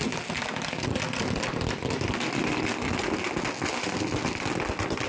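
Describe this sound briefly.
A string of firecrackers going off in a rapid, continuous run of sharp bangs.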